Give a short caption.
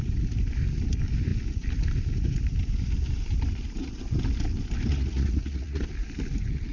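Wind buffeting a GoPro action-camera microphone on a mountain bike descending a dirt trail, a loud steady low rumble. Scattered knocks and rattles come from the bike and tyres over rough ground.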